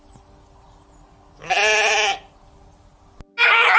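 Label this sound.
sheep, sea lion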